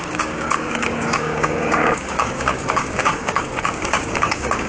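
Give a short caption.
New Forest pony's hooves clip-clopping on a tarmac lane in a quick, even rhythm as it trots pulling a light carriage.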